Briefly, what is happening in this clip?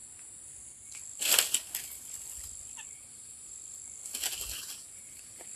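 A steady high-pitched insect drone.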